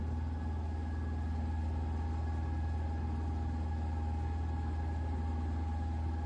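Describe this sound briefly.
Open tour boat's engine running steadily underway, heard from on board: a constant deep drone with a steady higher whine over it.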